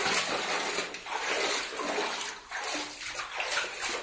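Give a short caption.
Feet wading through shallow water on a cave floor, a steady run of irregular splashes.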